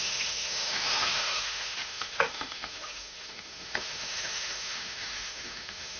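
Sliced onions and green chillies hitting hot oil in a metal karahi, sizzling loudly and then slowly easing off. A metal spatula scrapes and knocks against the pan several times as they are stirred.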